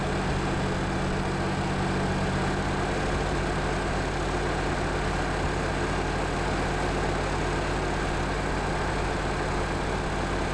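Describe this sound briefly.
Ford 3000 tractor's three-cylinder gasoline engine being started: the starter cranks briefly.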